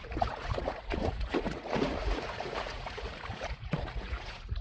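Water splashing hard and irregularly as a small kingfish (king mackerel) thrashes at the surface beside a kayak while it is grabbed by hand and landed. The splashing stops abruptly at the end.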